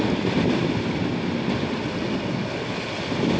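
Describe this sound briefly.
Waves washing on the shore with wind rumbling on the microphone.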